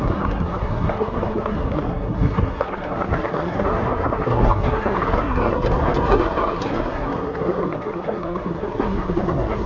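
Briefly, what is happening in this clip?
Electric bike's 750 W motor whining steadily under load on a steep dirt climb, over the low rumble of fat tyres on dirt and wind on the microphone.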